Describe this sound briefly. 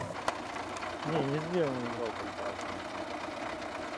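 GAZ-66 truck's engine running as the truck crawls over a pile of logs.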